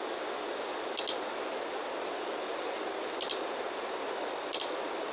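Computer mouse clicked three times, each click a quick pair of sharp snaps, over a steady high-pitched hiss.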